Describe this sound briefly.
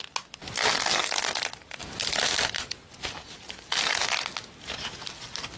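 Fluffy white slime shaped into ice-cream cones being squeezed and crushed by hand.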